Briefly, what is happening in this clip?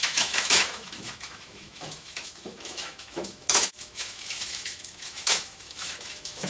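Paper and sticky tape being handled at a table: rustling, tape pulled off a roll and knocks, in irregular bursts.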